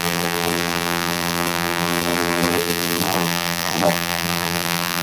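Somas deep-frying in hot oil, a steady sizzle, with two brief knocks about three and four seconds in.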